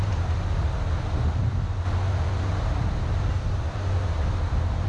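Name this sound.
skid steer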